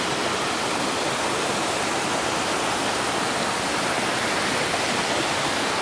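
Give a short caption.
Small waterfall splashing down over rocks: a steady rush of falling water.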